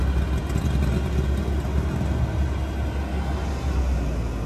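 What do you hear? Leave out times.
Tractor and outboard engines running over breaking surf during a beach boat launch.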